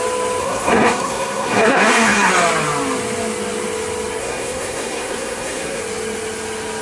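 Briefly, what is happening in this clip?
Tuned 50cc two-stroke engine with a Bidalot WR cylinder, crankshaft and exhaust, revving up steadily through its range at full throttle in a roller-dyno pull.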